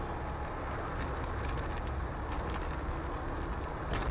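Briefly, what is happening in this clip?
Steady road and engine noise of a moving vehicle.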